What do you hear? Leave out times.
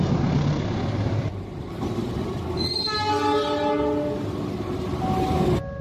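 Diesel locomotives passing, their multi-tone horns sounding in several blasts over the rumble of engines and wheels on the rails.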